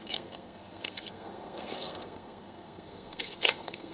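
Plastic MiniDisc cartridge scraping and clicking in the slot of a MiniDisc deck's loading mechanism as it is handled and pulled out: a few short scrapes and clicks.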